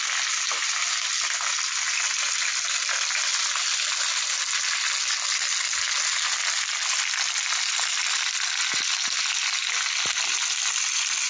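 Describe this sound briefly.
Large katla fish head shallow-frying in hot mustard oil in a kadhai, the oil sizzling steadily.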